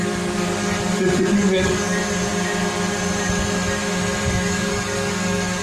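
Small folding quadcopter drone hovering, its motors and propellers giving a steady, even whine of several tones. A brief voice sounds about a second in.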